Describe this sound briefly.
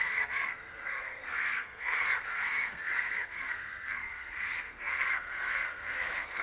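A flock of crows cawing, many calls overlapping in a constant run of caws.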